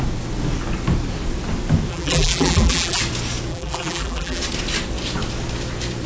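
Two puppies, a Doberman pinscher and a small scotchipoo, playing on a hardwood floor: their claws click and scrabble on the boards in a rapid flurry from about one and a half seconds in, with a louder scuffle and thump near the start of it.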